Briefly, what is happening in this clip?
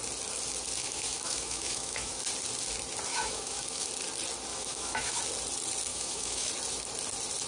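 Fried rice sizzling in a coated pot while a wooden spatula stirs and scrapes through it, with a few sharp clicks of the spatula against the pot at irregular moments.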